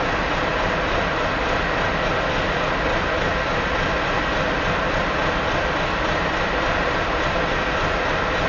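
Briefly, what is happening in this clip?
Backhoe loader's engine running steadily while its hydraulics work the front loader arm.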